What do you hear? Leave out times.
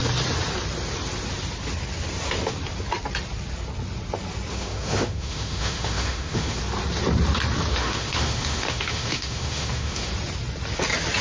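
Rummaging through trash in a dumpster: irregular rustling with scattered sharp knocks and clicks, over steady wind noise on the microphone.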